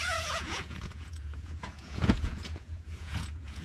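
Sleeping bag being unzipped and handled: a short zipper rasp with rustling fabric at the start, then a single dull thump a little past halfway.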